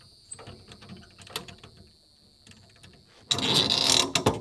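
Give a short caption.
Steel-framed game cart being handled and shifted in a pickup bed: scattered clicks and rattles of the metal frame and wheels.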